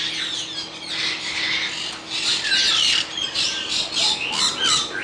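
Caged parrots, lories among them, screeching and squawking in a continuous chorus of many short, overlapping calls.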